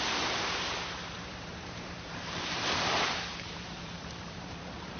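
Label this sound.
waves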